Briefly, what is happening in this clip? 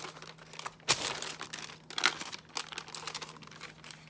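A paint-covered paper sheet rustling and crinkling in irregular bursts as it is pressed onto a canvas pad and peeled off again, leaving monoprint marks.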